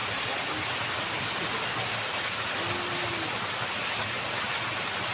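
Steady rushing of water flowing through a small ditch, an even hiss with no breaks.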